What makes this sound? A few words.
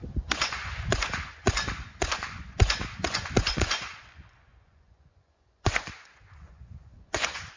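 rifle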